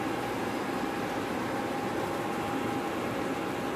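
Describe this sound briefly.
Newly installed electric-motor-driven centrifugal pump running steadily under commissioning: an even mechanical running noise with a steady whine on top. It runs smoothly, without strong vibration.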